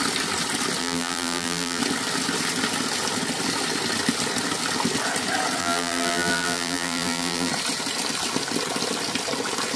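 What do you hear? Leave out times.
A rooster crowing several times.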